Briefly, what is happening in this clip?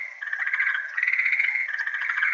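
A chorus of Schlegel's green tree frogs calling: short bursts of rapid pulsed croaks, many overlapping.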